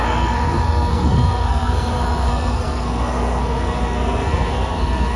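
Farm machinery engine running steadily: a low rumble with a steady whine above it.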